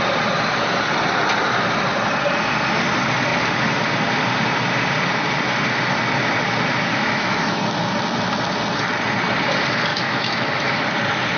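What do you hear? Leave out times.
Toyota Land Cruiser HJ45's newly fitted engine running steadily under way after a shift into third gear, heard from inside the cab over road noise.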